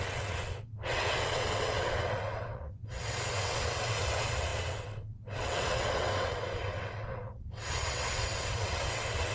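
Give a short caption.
A woman doing circular breathing through the mouth for breathwork.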